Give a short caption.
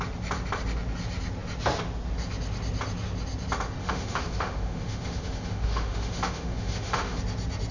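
Paper Mate EverStrong #2/HB wood-cased pencil writing cursive on grid paper: irregular, short scratching strokes of the graphite core on the paper, over a steady low hum.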